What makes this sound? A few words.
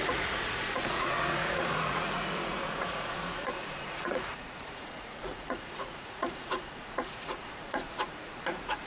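knife chopping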